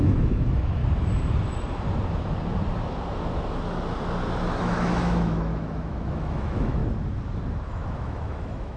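Car driving along a road: a steady rumble of engine and tyre noise, swelling to a louder rush about five seconds in and then slowly easing off.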